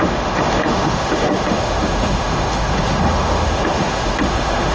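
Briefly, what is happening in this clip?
Irregular light clicks and taps of plastic and a screwdriver as a vehicle sun visor is unscrewed and worked free of its headliner mount, over a faint low steady hum.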